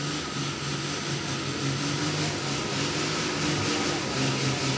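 Hino truck's diesel engine running steadily at a low, held pitch as the truck creeps closer, growing louder.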